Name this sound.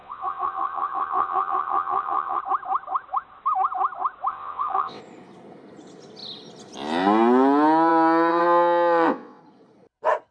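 cow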